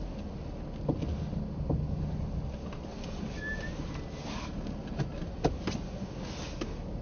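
Steady low rumble inside a parked car's cabin, with strong wind gusting against the car in brief rushes and a few light taps. A short high chirp comes about three and a half seconds in.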